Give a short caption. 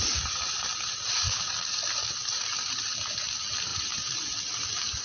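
Masala-coated whole fish sizzling on a hot flat griddle pan: a steady frying hiss with a few sharp pops scattered through it.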